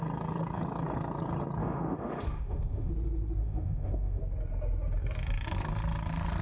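Go-kart engine running steadily, with a heavy low rumble setting in about two and a half seconds in after a brief sharp noise.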